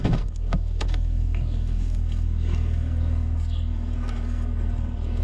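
Chevrolet Camaro ZL1's supercharged V8 idling steadily, with a few sharp clicks within the first second as the driver's door is opened and one solid thud of the door shutting near the end.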